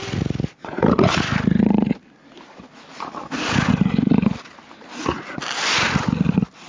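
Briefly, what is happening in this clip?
Jaguar growling and snarling.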